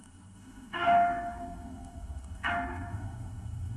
Utena, Lithuania, sound study of watertower
examination of aural aspect of abandoned watertower. contact mics and diy electromagnetic antenna